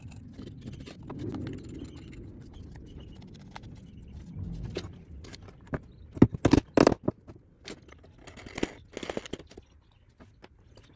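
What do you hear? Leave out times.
Hands fitting the plastic parts of a 3D-printed router plane together, with bursts of sharp knocks from a wooden mallet tapping parts into place.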